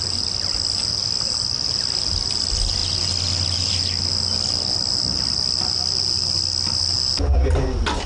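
Insects trilling steadily in grass, a continuous high-pitched drone over a low rumble. Half a second before the end the drone cuts off and a loud low thump sounds.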